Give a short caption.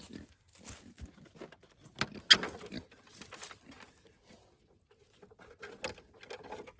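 Pigs grunting at intervals, mixed with clicks and knocks as an electric-fence charger's battery box is opened and handled.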